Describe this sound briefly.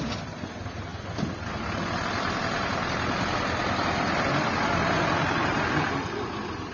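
Diesel engine of a Mitsubishi Canter dump truck running after tipping its load of soil.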